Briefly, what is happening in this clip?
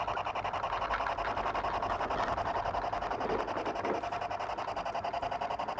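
Model garden-railway locomotive running along its track, heard from close behind: a steady whine at several pitches that drifts slowly up and down as it goes, over fast, fine clicking from the wheels and gearing.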